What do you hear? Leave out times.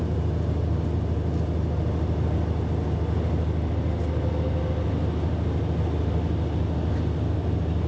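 Steady low drone of a KiHa 72 series diesel railcar's engine, heard from inside the passenger car.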